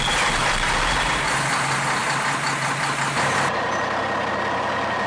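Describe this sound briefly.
Truck engine sounds, running and idling steadily, that change abruptly at several hard cuts.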